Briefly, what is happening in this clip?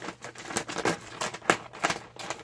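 A mail-order package of T-shirts being opened by hand: packaging crinkling and tearing, with many irregular sharp clicks and rustles.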